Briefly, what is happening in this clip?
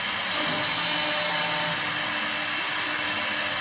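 APEX 1512 three-spindle automatic CNC wood turning lathe cutting three baluster blanks at once: the spindles run with a steady whine while the cutters shave the spinning wood. The cutting noise rises and falls as the tools work along the blanks.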